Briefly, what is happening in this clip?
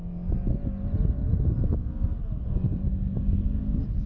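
Rally car engine pulling through a tight chicane.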